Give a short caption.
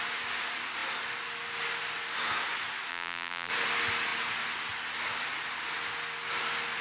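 Heavy, rhythmic breathing.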